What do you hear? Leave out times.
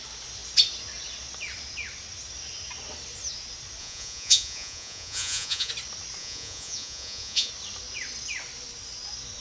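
Small birds calling.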